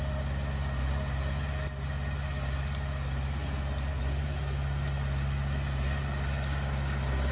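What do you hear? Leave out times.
Diesel engine of a Komatsu D20P bulldozer running steadily with a deep, even drone.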